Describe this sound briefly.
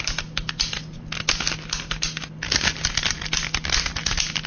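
Pyraminx Duo twisty puzzle being turned rapidly close to the microphone: quick runs of sharp, fairly aggressive clicks from its click mechanism, in bursts with short pauses between. A steady low hum sits underneath.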